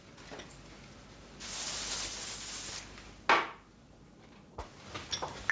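A steady hiss lasting about a second and a half, then a single short, sharp knock, with a few faint clicks near the end.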